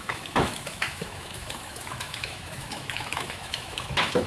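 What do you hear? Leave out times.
Heavy hail and rain coming down.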